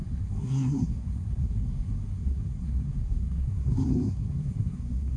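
Domestic cat snoring in its sleep: two short snores about three seconds apart, one about half a second in and one about three and a half seconds in, over a steady low rumble.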